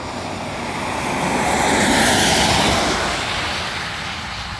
Sound effects > Vehicles
Car driving in Tampere. Recorded with iphone in fall, humid weather.
auto, car, city, field-recording, street, traffic